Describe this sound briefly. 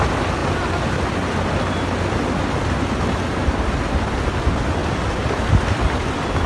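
Steady rushing noise of a landslide sliding mud, water and rock down a hillside.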